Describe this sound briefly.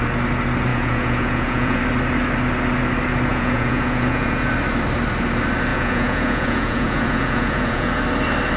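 Heavy diesel engines of a large hydraulic excavator and a Caterpillar 777D haul truck running steadily during loading, a continuous low drone.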